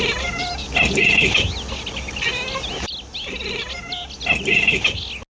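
A domestic cat making high, wavering chirping cries in two bouts, about half a second in and again near the end, over a low steady background hum. The clip cuts off and a short steady tone follows.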